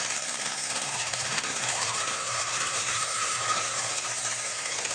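Several demolition derby cars' engines running rough and rattling together, with a steady low hum under a constant noisy wash. About two seconds in, a high steady tone comes in with a short rise in pitch and holds for about two seconds before cutting off.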